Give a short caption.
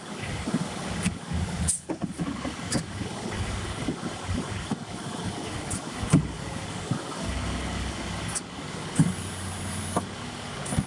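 Isuzu tilt tray truck's diesel engine running steadily to drive the hydraulics while the tray is moved by radio remote control, with many scattered clunks and clicks and a few short high hisses.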